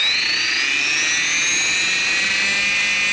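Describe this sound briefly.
Align T-Rex 450 Pro electric RC helicopter's motor and rotor spinning up from standstill.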